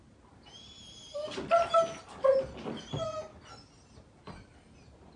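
German Shepherd puppy crying in her crate at bedtime: a high thin whine, then a burst of short, loud yelping cries about one and a half seconds in that die away after a second or two.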